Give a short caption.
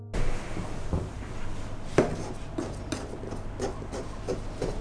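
A knife and hands working raw baklava in a round metal tray. The edges of the stacked phyllo layers are pressed down.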